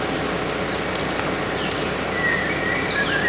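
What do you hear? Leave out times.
A steady, high-pitched insect drone runs throughout.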